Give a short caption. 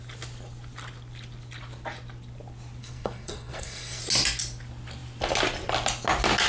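Chopsticks and dishes clinking and tapping while ramyun noodles are eaten: a scattered string of short clicks and knocks.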